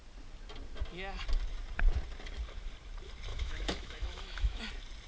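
A hooked musky splashing at the water's surface beside a small aluminium fishing boat, with a couple of sharp knocks about one and a half and three and a half seconds in and a low rumble throughout.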